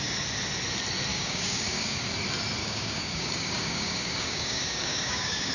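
Steady outdoor background rumble with no clear single event, heaviest in the bass.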